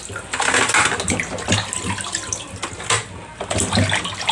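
Water splashing and sloshing as boiled pork knuckle pieces are rinsed by hand in a pot of water, with a few sharper splashes, the loudest about a second in and about three seconds in.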